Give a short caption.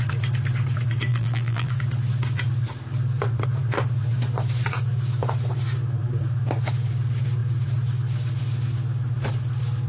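A fork beating raw eggs in a bowl: many quick, light clicks and taps of the fork against the bowl, over a steady low hum.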